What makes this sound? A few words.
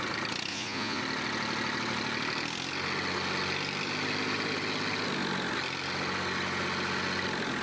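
tractor engine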